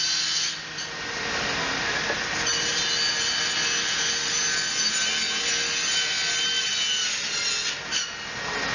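Engine-driven fire-service equipment running steadily, giving a loud rasping, buzzing noise.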